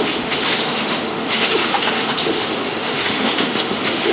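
Small plastic feeding bottle of puppy milk formula being shaken to mix the powder into the water: faint liquid sloshing with light scattered clicks.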